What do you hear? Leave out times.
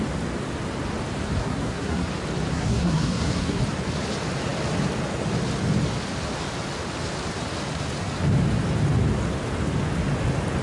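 Steady rain with rolling thunder.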